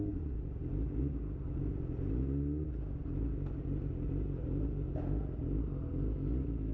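Kawasaki ZX25R motorcycle's inline-four engine running while riding at low speed, its pitch rising and falling a few times with the throttle.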